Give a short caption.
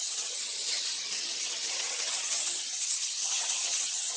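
Compressed air hissing from an air hose as it blows off a sheet-metal fender, drying off leftover moisture from cleaning before priming.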